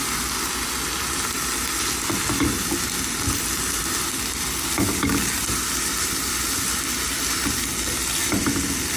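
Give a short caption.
Green beans and white beech mushrooms sizzling in butter in a frying pan: a steady hiss, with now and then the knock and scrape of a spatula against the pan as they are stirred.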